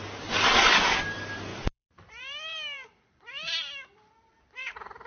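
A loud, steady hiss of noise, harsher for about half a second, cuts off suddenly near two seconds in. Then a white cat meows twice, each meow rising and falling in pitch, and makes a third, rougher call near the end.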